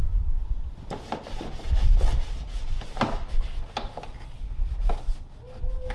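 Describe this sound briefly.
Cloth rag wiping and rubbing dirt off a car's front bumper reinforcement bar, with scattered light knocks and clicks as it catches on the bar.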